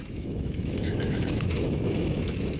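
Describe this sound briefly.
Chumba VF2 mountain bike descending a dirt trail at speed: tyres rumbling over the ground and wind buffeting the microphone, with a few sharp clacks from the bike over bumps.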